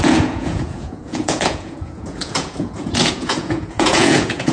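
Rustling and crinkling of a bag and its wrapping being handled and pulled open: irregular short crackles with quiet gaps between them.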